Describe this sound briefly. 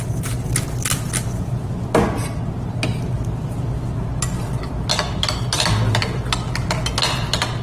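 Quick clicks and light clinks of a utensil against a glass mixing bowl as crushed pepper and spices go into a yogurt marinade and it is mixed, over a steady low hum.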